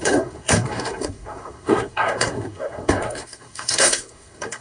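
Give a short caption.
Hands working at the cables and adhesive tape behind a desktop PC tower's motherboard tray.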